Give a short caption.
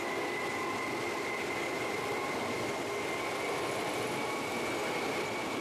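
Tokyu 8500 series electric commuter train running past at speed: steady rumble and wheel-on-rail noise with a high thin whine that rises slightly in pitch.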